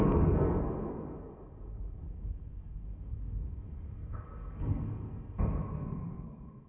Sound effects > Other
AMBIndoor Cinematis HalloweenSpecial Vol5 Basement Movement 4 Freebie
Strange, unsettling noises echoing up from a dark, creepy basement. This is one of the three freebies from my Halloween Special | Vol.5 pack.